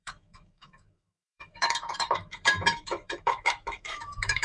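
A metal utensil clinking against a metal pot: a few separate taps, then from about a second and a half in a quick run of clinks with a slight ring.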